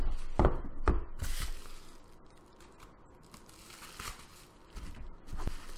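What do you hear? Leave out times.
A padded paper mailer envelope being torn open by hand, the paper crinkling and rustling.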